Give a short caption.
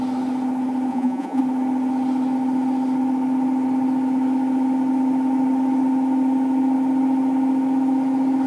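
Indesit Innex BWE91484 washing machine in its final spin at full speed, rated 1400 rpm, which the uploader reckons is really nearer 1450–1500 rpm. The motor and drum run as a steady hum with a higher whine above it, the pitch creeping up slightly.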